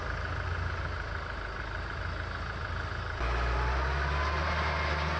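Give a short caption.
UAZ Patriot engine running at idle.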